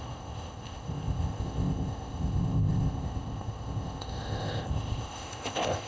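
A four iron strikes a golf ball once, a single sharp crack near the end. The golfer says the shot was hit really well. Before it, a low wind rumble on the microphone.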